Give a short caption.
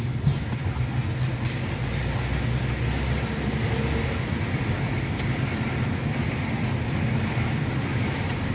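Car driving slowly on a city street, heard from inside the cabin: a steady low rumble of engine and tyres.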